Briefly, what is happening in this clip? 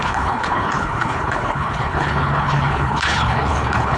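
Players and spectators at a baseball game calling out across the field, over a steady background noise. A few sharp knocks stand out.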